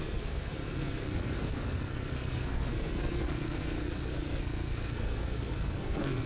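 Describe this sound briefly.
Husaberg motorcycle engine under way, heard from a camera mounted on the bike.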